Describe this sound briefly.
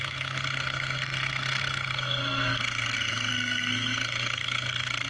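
Radio-controlled model helicopter in flight, heard from a camera mounted on the helicopter itself: a loud, steady motor-and-rotor whine.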